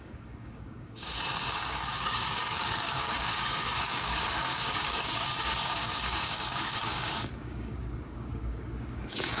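Aerosol can of whipped cream hissing as it sprays, in two long sprays: one starting about half a second in and lasting about six seconds, then, after a pause of about two seconds, a second one near the end.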